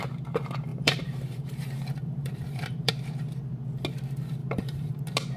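A utensil knocking and scraping against a plastic food processor bowl as chopped parsley and onion are emptied out of it into a mixing bowl: a string of sharp separate knocks, the loudest about half a second and a second in, over a steady low hum.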